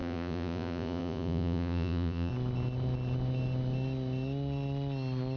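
ArduCopter quadcopter's electric motors and propellers humming steadily in flight, heard close up from the onboard camera. The pitch wavers a little near the end.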